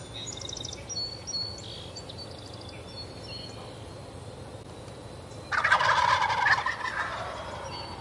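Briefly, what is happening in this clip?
Wild turkey gobblers gobbling.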